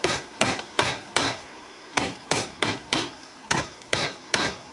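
Ball-peen hammer rapidly striking a rusty, seized brake bleeder screw in an old brake caliper, about three sharp metal blows a second in short runs. The blows are meant to shock the heated, rust-seized threads loose.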